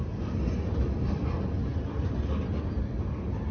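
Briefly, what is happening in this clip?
Freight train of flatcars carrying trash containers rolling past close by: a steady rumble of steel wheels on the rails, with faint clicks.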